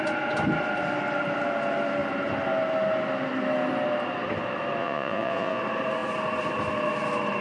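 JR East E233 series electric train, heard from inside a motor car: the traction motors and VVVF inverter whine in several tones that slowly fall in pitch as the train slows for a station, over steady rolling noise. A single thump about half a second in.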